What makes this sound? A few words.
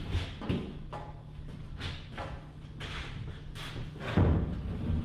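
knocking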